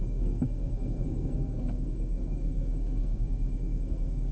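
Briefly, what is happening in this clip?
The twin Austro AE300 turbodiesel engines of a Diamond DA42 NG at idle during the landing rollout, heard in the cockpit as a steady low rumble.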